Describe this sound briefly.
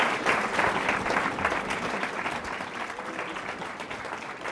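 Audience applauding.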